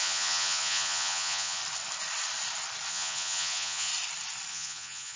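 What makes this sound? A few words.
sizzling batter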